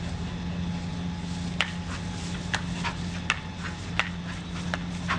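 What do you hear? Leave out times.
Steady hum of an automatic bubble blower's small electric motor, with irregular sharp clicks and taps scattered throughout.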